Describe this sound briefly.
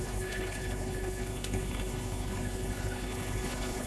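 A steady hum made of several held tones at an even level.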